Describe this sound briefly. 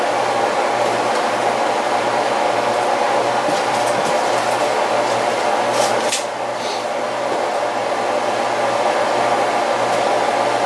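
A fan running steadily with an even rushing whir and a low hum beneath it, with a few faint clicks.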